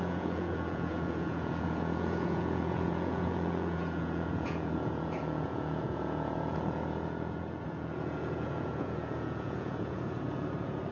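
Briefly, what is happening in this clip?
Minerva GTR 150 automatic motorcycle's engine running steadily on the move, under wind and road noise.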